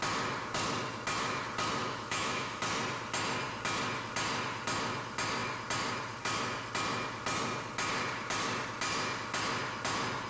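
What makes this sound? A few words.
hammer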